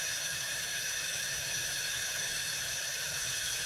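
Hancock inspirator steam injector running, a steady high hiss as it forces feed water into the boiler under steam pressure.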